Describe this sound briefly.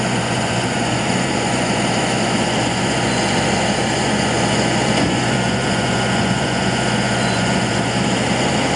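Branson 6640C tractor's diesel engine just after starting.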